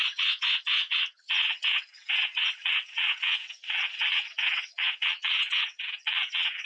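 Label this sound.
bulbul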